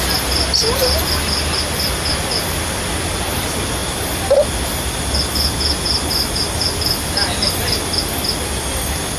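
Night insect chirping in high, evenly pulsed trains of about six pulses a second, each train lasting two to three seconds and coming three times, over a low steady hum. A single brief, loud squeak cuts in about four seconds in.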